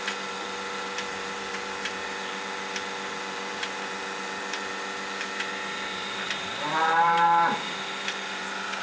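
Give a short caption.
Bucket milking machine running on a cow.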